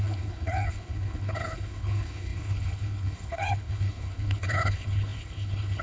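A baby macaque giving five faint, short high calls, each rising then falling in pitch, about a second apart, over a low steady hum.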